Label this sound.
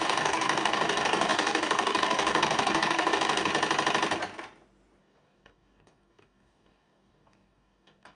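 sewing machine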